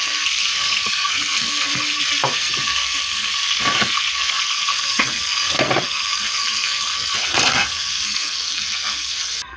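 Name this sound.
kitchen hiss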